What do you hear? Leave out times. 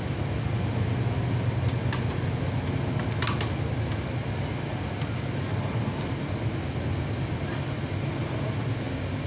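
Cabin sound aboard a 2012 NABI 416.15 transit bus, its Cummins ISL9 diesel engine running with a steady low drone.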